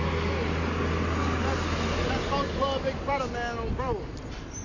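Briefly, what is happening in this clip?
A motor vehicle passing on a city street.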